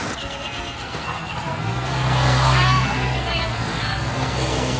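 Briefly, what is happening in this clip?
A motor vehicle's engine running close by in street traffic.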